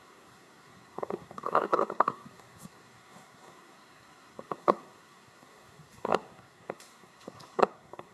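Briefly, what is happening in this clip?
Steel seal-carving knife cutting into a soft stone seal.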